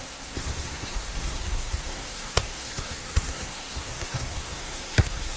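A few faint, scattered computer keyboard keystrokes over a low steady hiss.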